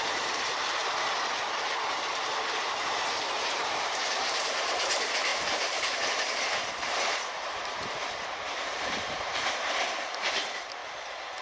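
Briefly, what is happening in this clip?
Superfast express train of LHB coaches behind a WAP-4 electric locomotive passing close at high speed: a loud, steady rush of wheels on rail with a rhythmic clickety-clack over the rail joints.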